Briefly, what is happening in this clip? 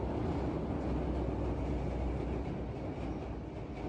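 Pakistan Railways passenger coaches rolling across a steel truss railway bridge.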